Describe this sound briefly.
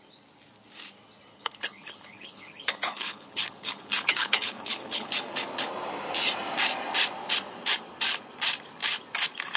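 A socket ratchet clicks in quick runs, in two long spells with a short pause between them, as the bolts holding a small engine's air filter housing are backed off to get at the carburetor.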